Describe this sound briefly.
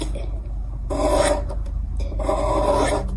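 Pencil drawing on paper.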